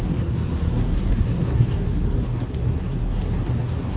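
Heavy rain falling steadily, with scattered drops ticking and a steady low rumble underneath.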